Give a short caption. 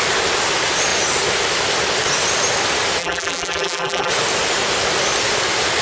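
Steady rush of a shallow rocky forest stream, with a few faint high chirps here and there.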